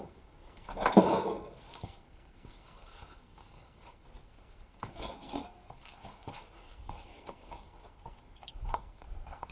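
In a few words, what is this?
power tool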